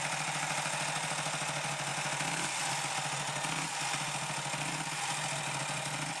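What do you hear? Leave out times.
Vincent Black Shadow's 998 cc V-twin engine idling steadily, with a slightly uneven beat.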